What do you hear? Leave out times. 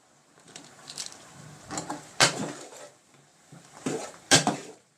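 Steel ladle scraping and clanking against a steel cooking pot as chicken pieces and spices are stirred, with five sharp metal knocks among the scrapes.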